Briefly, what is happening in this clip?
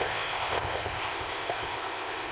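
Road and engine noise of a moving car heard from inside the cabin.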